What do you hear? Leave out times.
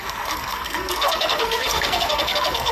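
Electric motor and gearbox of an RC 6x6 crawler truck whining in repeated bursts as the throttle is worked.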